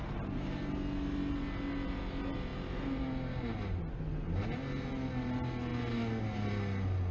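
Race car engine running hard at speed, heard from inside the cockpit over road and wind noise. About halfway through the revs drop sharply and climb straight back up, then hold steady again.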